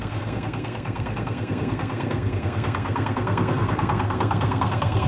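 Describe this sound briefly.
Homemade boat tractor's Chinese diesel engine running as the machine drives by, a steady rapid beat with a strong low hum. It grows steadily louder as the tractor comes up close.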